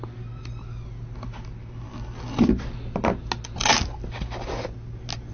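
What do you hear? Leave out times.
Plastic shrink wrap being torn and pulled off a sealed trading-card box: irregular crinkling, tearing rustles with several louder rips, over a faint steady low hum.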